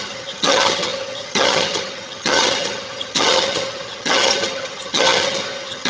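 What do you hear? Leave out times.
Piling rig's hammer driving a pile into the ground.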